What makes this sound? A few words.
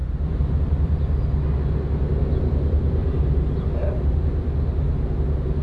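engine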